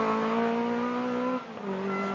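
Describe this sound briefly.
Rally car engine accelerating hard through the gears.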